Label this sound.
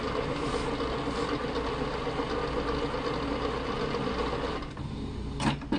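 printer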